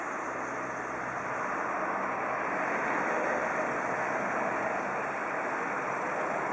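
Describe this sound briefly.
Road traffic noise of trucks and cars.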